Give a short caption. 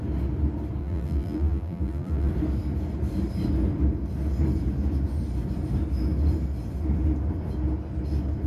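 Inside a moving MTR M-Train (Metro-Cammell electric multiple unit): steady rumble of wheels on rail and running gear.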